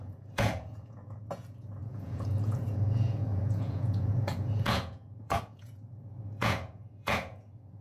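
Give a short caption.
Knife chopping cooked chicken on a cutting board: sharp single chops and quick pairs at irregular intervals, over a steady low hum.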